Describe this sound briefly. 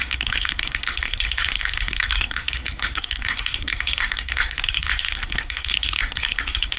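Fast, continuous typing on a custom 60% mechanical keyboard with lubed and filmed Gateron Ink Black V2 linear switches, a full POM plate and GMK white-on-black keycaps. It is a dense run of key clacks with a few brief pauses.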